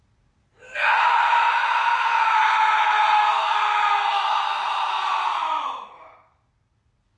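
One long, hoarse scream lasting about five seconds. It holds a high pitch, then slides down as it fades out.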